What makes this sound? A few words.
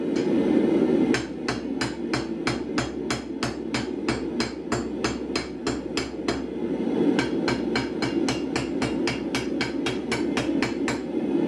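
hammer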